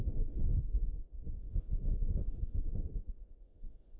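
Loud, uneven wind noise on the microphone, a low rumble that eases near the end, with indistinct talking mixed in.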